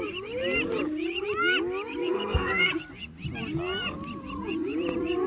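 A clan of spotted hyenas mobbing a lion: many overlapping calls that rise and fall in pitch, mixed with fast repeated chattering notes.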